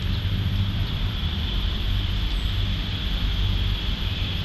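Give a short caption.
Steady outdoor background noise: a constant low rumble under a steady high-pitched drone, with a few faint ticks.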